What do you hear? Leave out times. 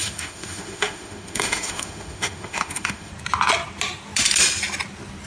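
Metal shears snipping and scraping at leftover plastic around a freshly drilled hole in a plastic junction box: irregular sharp clicks and crunches, with the plastic box knocking in the hands.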